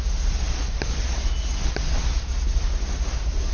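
Pen strokes rubbing across the surface of the writing board, with two short taps about one and two seconds in, over a steady hiss and low hum.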